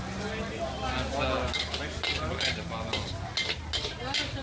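Metal spatula scraping and clanking against a wok as mee goreng noodles are stir-fried, with sizzling underneath. The clanks come about twice a second from about two seconds in.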